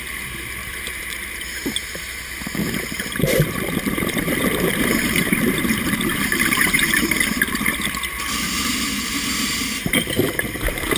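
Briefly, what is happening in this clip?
Scuba regulator breathing underwater.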